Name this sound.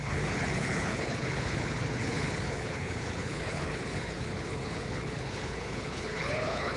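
ambient noise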